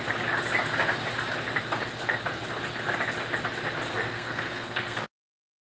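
Hurricane rain and wind: a steady hiss with a dense, irregular patter of raindrop ticks, cutting off abruptly about five seconds in.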